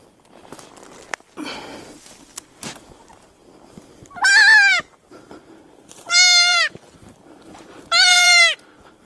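Axis deer fawn bleating: three loud, high calls of about half a second each, roughly two seconds apart, starting about halfway in. Before them, a few sharp clicks and a brief rustle.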